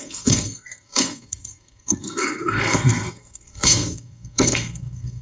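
Small orange-handled hand pick chopping into packed soil: about half a dozen sharp strikes with metallic clinks, irregularly spaced with a pause in the middle.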